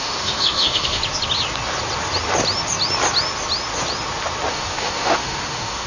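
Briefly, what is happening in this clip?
Birds singing over a steady outdoor hiss.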